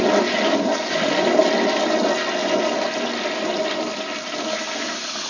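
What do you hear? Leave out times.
1970s Crane Santon toilet flushing.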